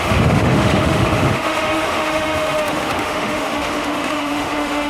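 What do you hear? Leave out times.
Bicycle rolling along a paved trail: a steady rushing hiss of tyres on pavement and wind on the handlebar-mounted camera's microphone.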